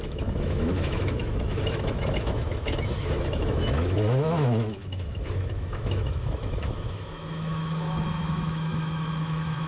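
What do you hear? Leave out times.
Class 10 desert race car heard from inside the cab: the engine runs hard at speed with heavy rattle.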